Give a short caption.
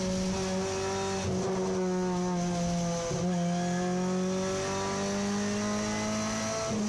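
Renault Clio Cup race car's engine heard from inside the cockpit, driven hard.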